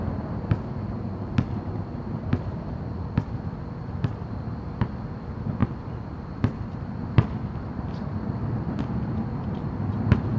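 A basketball being dribbled on an outdoor asphalt court: faint, sharp bounces at a steady pace of a little more than one a second, over a steady low hum.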